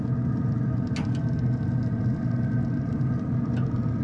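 Steady mechanical hum, with two light clicks of metal tongs against the smoker's grill grate, about a second in and again near the end.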